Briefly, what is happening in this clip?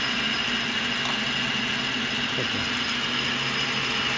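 Vintage Montgomery Ward Logan belt-driven metal lathe running under power: a steady mechanical whir of turning belts and gearing, with a constant low hum and a thin high whine.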